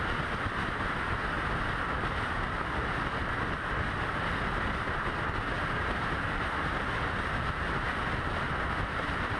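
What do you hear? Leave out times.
Steady, even rush of road and wind noise from a vehicle cruising at highway speed, with no distinct engine note or separate events.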